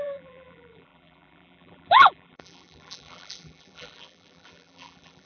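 A dog gives a drawn-out whining howl that slides slowly down in pitch, then a short, loud yelp about two seconds in, the loudest sound. Quieter scattered noises follow.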